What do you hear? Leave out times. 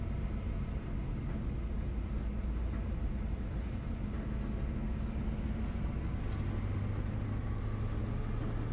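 Car engine and road noise while driving.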